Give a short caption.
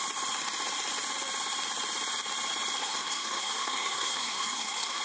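Electric food chopper's motor running steadily with a constant whine, its blade grinding chicken meat into meatball paste.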